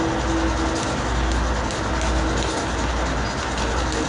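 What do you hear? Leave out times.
A small white pad rubbed back and forth on the black plastic of a G1 Megatron toy, working out a gouge.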